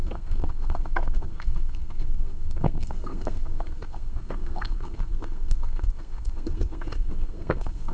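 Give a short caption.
A person chewing soft, sticky glutinous yellow-millet rice balls in brown sugar syrup close to the microphone, with many small mouth clicks and smacks throughout.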